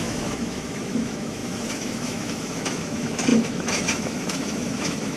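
Daikon radish washing machine running, its motor-driven brush rollers turning under a water spray, giving a steady mechanical noise. A few short sharp knocks come in the second half.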